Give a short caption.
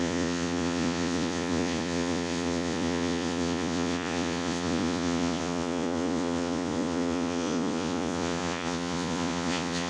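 Engine-driven areca nut peeling machine running steadily at low throttle, its engine hum mixed with a constant rattle of dried nuts and husks tumbling through it.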